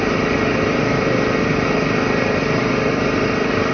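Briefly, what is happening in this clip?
Steel family roller coaster train rolling along its track with a steady running noise and hum, mixed with riders' voices.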